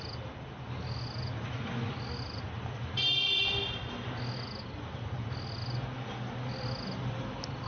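A cricket chirping in short high-pitched pulses about once a second over a low steady hum. About three seconds in, a brief, louder high-pitched sound cuts in for under a second.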